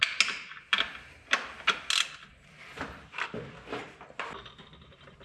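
Irregular sharp clicks and knocks of hand tools being worked on the fixings of a car's engine-mount bracket, about a dozen over a few seconds.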